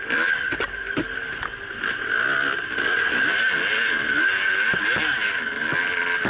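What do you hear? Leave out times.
Two-stroke enduro dirt bike engine heard from an onboard camera, revving up and down continuously as the throttle opens and closes along a trail, with wind and riding noise over it.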